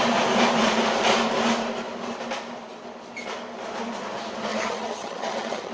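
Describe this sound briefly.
Clatter and rustle of a folding bicycle being handled and unfolded on a foam packing sheet.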